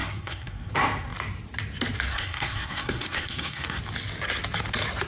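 Small cardboard toy box being opened by hand, with scattered rustles, scrapes and light clicks as the flap is lifted and the cardboard insert holding a diecast truck slides out. The loudest handling noises come at the start and about half a second in.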